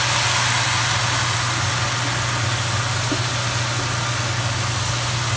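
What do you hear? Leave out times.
Shredded white radish sizzling in a hot oiled wok as it is tipped in from a bowl, an even hiss over a steady low hum.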